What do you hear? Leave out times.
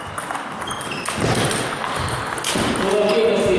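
Table tennis balls clicking sharply and irregularly off bats and tabletops during rallies.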